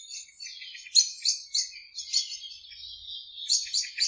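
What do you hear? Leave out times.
Evening bird chorus: softer warbling throughout.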